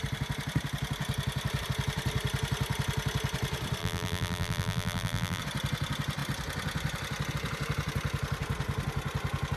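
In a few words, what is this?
motorcycle engine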